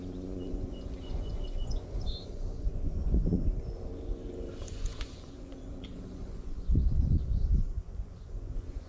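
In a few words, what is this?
wind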